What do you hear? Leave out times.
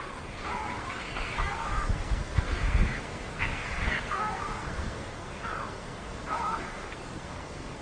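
Crows cawing again and again, short calls scattered through the whole stretch.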